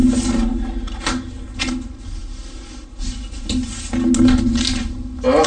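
Trading cards being picked up, slid and laid down on a playmat, with several sharp taps and flicks.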